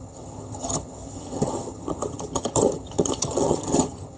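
Plastic-wrapped meat packages rustling and clicking as they are lifted out of a cardboard shipping box, in scattered light handling noises, a few sharper ones near the middle.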